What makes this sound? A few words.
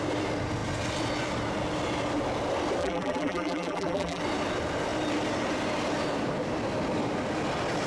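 freight train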